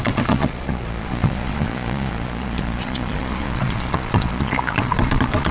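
Rapid knocking at about ten strokes a second on a gold pan as the concentrate is worked, in two runs: one at the start and one from about four and a half seconds in to near the end. Under it runs a steady rumble of water and the concentrator's running.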